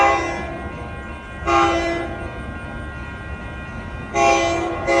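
Air horn of an approaching Metra commuter train sounding a chord in four blasts: one ending just after the start, one about 2 seconds in, a short one about 4.3 seconds in, and another starting near the end. This is the long-long-short-long warning for a grade crossing.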